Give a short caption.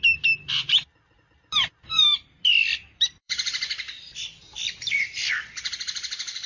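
Black myna (sáo đen) calling: quick runs of short chirps and clicks repeated in bursts.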